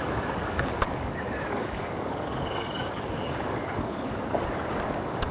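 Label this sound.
ambience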